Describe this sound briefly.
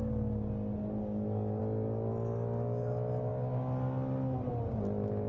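Ford Mustang Shelby GT350's 5.2-litre flat-plane-crank V8 being driven hard.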